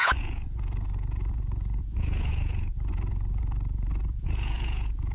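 Long-haired black cat purring loudly while being stroked on the head: a continuous low rumble that changes with each breath in and out.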